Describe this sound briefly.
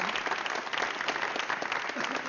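Audience applauding, a dense clatter of many hands clapping that starts a moment in.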